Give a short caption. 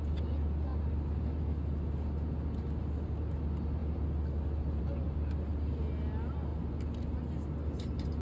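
Loud, steady low drone of an airliner cabin in flight: engine and airflow noise that holds unchanged throughout, with faint voices in the background.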